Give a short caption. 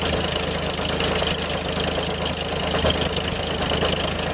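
Farmall H tractor's four-cylinder engine running steadily, driving a belt-driven dike pump.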